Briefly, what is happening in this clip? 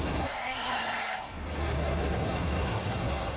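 Heavy trucks driving past in convoy, their engines and tyres a steady rumble.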